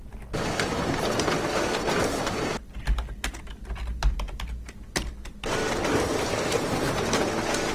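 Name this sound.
computer keyboard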